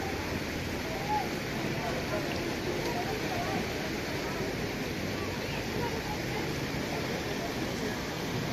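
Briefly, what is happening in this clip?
Steady rush of muddy floodwater flowing through a street.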